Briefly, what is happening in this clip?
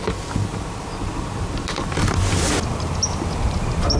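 A few sharp clicks and a brief rustle.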